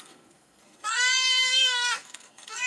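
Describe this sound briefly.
A young antelope bleating in distress with a leopard beside it.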